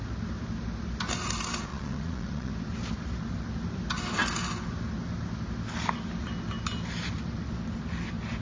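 Several short bursts of metal scraping and clinking, with a few sharp taps among them, as hand tools work on a steel weld practice plate. A steady low electrical hum runs underneath.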